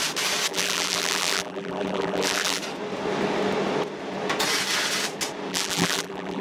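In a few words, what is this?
MIG welder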